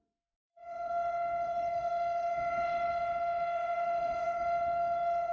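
Civil defense siren sounding one steady, unwavering tone that comes on about half a second in and holds without rising or falling. It is a test run of the memorial siren sounded for the 10 November Atatürk commemoration.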